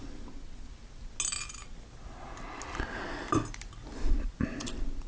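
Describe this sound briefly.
Light metallic clinks, taps and scrapes as a solid steel padlock body and its small parts are handled and set down.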